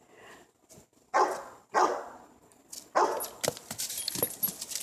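German Shepherd barking three times in play, then quick scuffling footfalls on dry leaf-covered dirt as she runs off.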